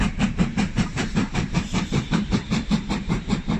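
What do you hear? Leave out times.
Steam locomotive hauling a passenger train, its exhaust chuffing in a rapid, even beat with a steady hiss.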